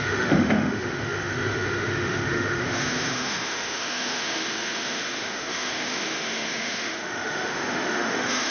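Bench polishing motor running with a small metal knife part pressed against its spinning abrasive wheel, a steady rubbing hiss that changes tone a few times as the part is worked against the wheel.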